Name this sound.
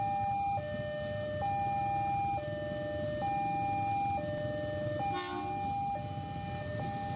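level crossing alarm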